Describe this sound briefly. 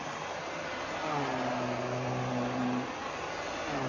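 Dyson upright vacuum cleaner running over a rug.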